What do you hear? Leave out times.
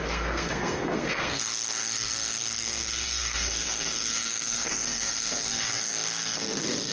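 Tattoo machine buzzing steadily as the needle inks a client's forearm.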